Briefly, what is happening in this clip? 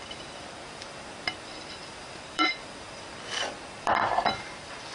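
Silicone whisk stirring thin pumpkin pie filling in a bowl: irregular wet swishing strokes with scattered sharp clinks against the bowl.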